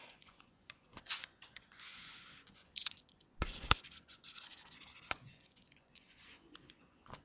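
Stylus strokes scratching on a tablet screen as handwriting and lines are drawn: short, irregular scratches and light taps, with one sharp, louder knock about three and a half seconds in.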